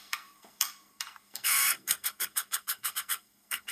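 A quick train of short, sharp clicks, about six a second, with a brief hiss about halfway through.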